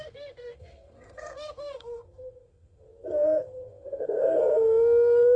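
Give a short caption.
Puter pelung, a white domestic ringneck dove, giving three short runs of quick rolling 'laughing' notes.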